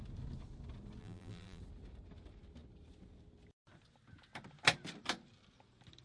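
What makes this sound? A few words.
door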